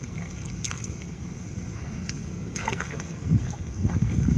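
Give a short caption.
Wind rumbling on the microphone, with muddy water sloshing and splashing in a dug hole as feet and a pipe are worked in it.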